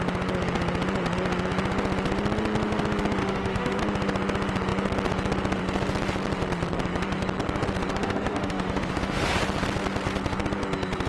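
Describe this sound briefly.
Electric motor and propeller of a small battery-powered drone in cruising flight: a steady buzz over a loud rushing of wind.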